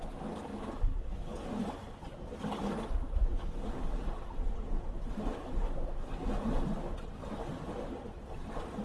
Waves recorded from dressing cabin and then near the water.
Ida-Viru maakond, Eesti, 9 May